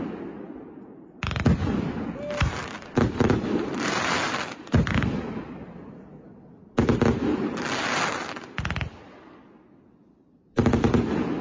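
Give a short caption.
Aerial fireworks bursting overhead.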